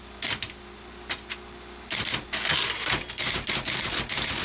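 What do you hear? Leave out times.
Olympia Model 50/51 electric typewriter being typed on fast: runs of rapid clacking keystrokes with short pauses between them, over the steady hum of its running motor.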